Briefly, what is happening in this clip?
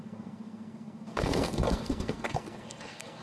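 Birds chirping over steady outdoor background noise with a low hum.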